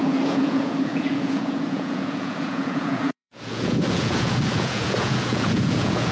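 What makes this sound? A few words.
car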